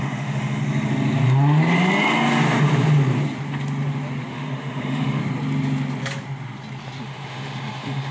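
Unimog's V8 engine revving: the pitch rises sharply about a second in and stays loud for a second or two, then drops back to a steady run, with a smaller rise about five and a half seconds in.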